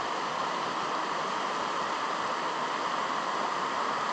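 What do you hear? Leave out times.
Mountain trout stream rushing steadily over a rocky bed, giving an even hiss of running water.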